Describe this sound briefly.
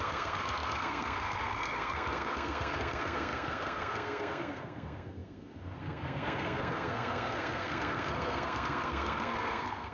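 Model train running over new track and points: the small electric motor whirs while the wheels click rapidly over rail joints and point frogs.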